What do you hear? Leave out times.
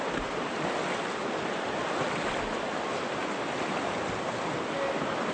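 River water flowing steadily, a continuous even rush, with a few brief clicks scattered through it.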